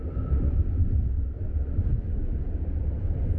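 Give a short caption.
Interior of a BART Fleet of the Future train car in motion: a loud, steady low rumble with a sustained whine of two high tones.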